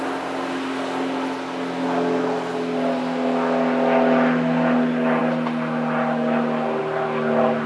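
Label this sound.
diesel railcar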